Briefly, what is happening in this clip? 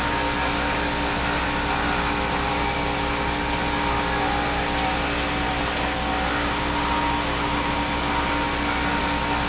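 Steady mechanical hum of a motor running continuously, holding several even tones over a low rumble, with no change in pitch or level.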